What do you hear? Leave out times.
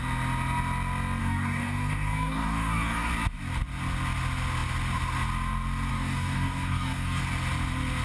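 Yamaha TDM 900's parallel-twin engine running at speed, its pitch rising and falling with the throttle, under a steady rush of wind noise.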